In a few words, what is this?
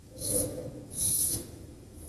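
straight razor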